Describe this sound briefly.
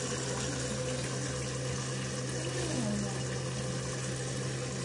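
Candy washing machine in test mode.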